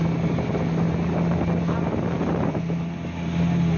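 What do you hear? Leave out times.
Motorboat engine running steadily at cruising speed, a constant low hum heard from aboard.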